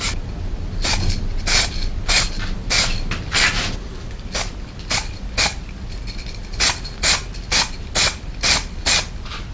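Aerosol can of chrome spray paint being sprayed in a series of short hissing bursts, about two a second with a brief pause midway, laying the first coat of chrome on a primed shift knob.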